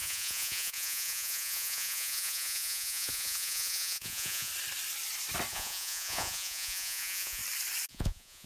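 Steady sizzling of food frying in a hot stainless steel pot, with a few light knocks of a sauce bottle and a glass jar against the pot. The sizzle cuts off abruptly about seven and a half seconds in, and a loud clank of a metal pot lid follows.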